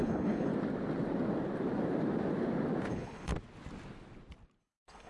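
Strong wind buffeting the microphone over choppy water, with a single sharp click about three seconds in. After the click the noise drops much quieter, cuts out completely for a moment, and returns faint.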